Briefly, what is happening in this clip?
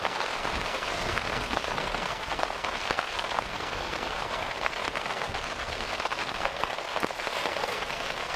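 Steady, dense rain pattering on surfaces close by.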